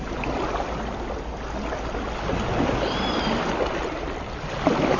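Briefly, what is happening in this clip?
Sea waves washing onto a beach.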